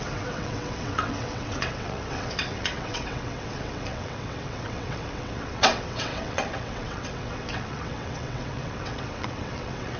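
Scattered clicks and knocks of an aluminium bandsaw fence and its clamps being shifted and adjusted on the metal saw table, the loudest knock about five and a half seconds in.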